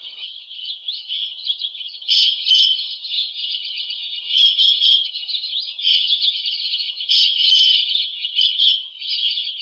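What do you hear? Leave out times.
White-cheeked starling calling: a continuous run of chattering notes.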